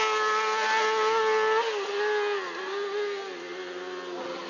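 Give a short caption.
Engine of an open-frame buggy-style hill-climb race car at high revs as it passes.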